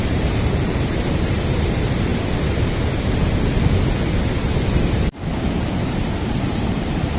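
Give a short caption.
Steady, loud rush of a waterfall and mountain stream, an even hiss of falling water.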